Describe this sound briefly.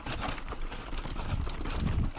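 Mountain bike rattling and knocking over a rough, rocky trail: a fast irregular run of clatters from the bike and tyres hitting stones.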